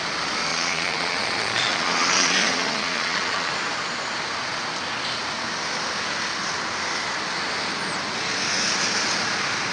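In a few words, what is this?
traffic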